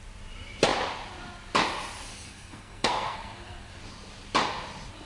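A tennis ball struck by rackets four times in a serve-and-rally exchange, each hit sharp and echoing in an indoor tennis hall.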